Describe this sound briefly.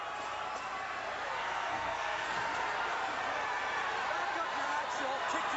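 Ice hockey arena crowd cheering and shouting through a fight on the ice: a steady, even din of many voices.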